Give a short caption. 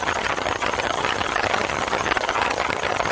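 Steady rushing road and wind noise of a moving vehicle.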